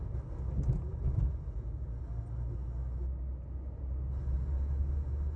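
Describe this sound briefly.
A car driving, with a steady low engine and road rumble.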